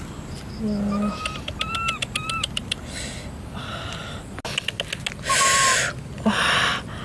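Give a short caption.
Birds calling.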